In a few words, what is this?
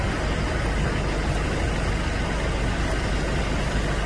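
car engine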